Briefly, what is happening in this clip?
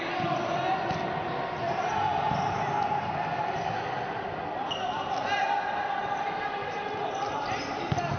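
Futsal play in a reverberant sports hall: the ball being kicked and bouncing on the wooden court, with players and spectators shouting indistinctly throughout.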